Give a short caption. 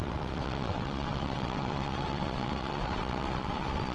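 Helicopter in flight: steady, loud rotor and engine noise, heavy in the bass, with a constant high whine over it.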